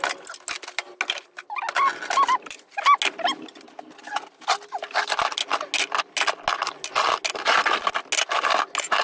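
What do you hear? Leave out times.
Cast aluminum sewing-machine parts being dropped one after another into a plastic tub, clattering and clinking against each other with short metallic rings.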